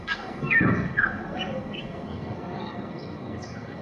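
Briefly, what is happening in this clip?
Small birds chirping in a tree.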